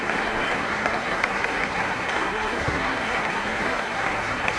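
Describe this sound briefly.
Large audience applauding steadily, welcoming the orchestra as it walks on stage, with a few short high whistles rising over the clapping.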